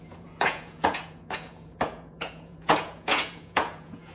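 Seasoned raw chicken pieces being mixed in a bowl: a regular run of short scraping strokes, about two a second, over a faint steady hum.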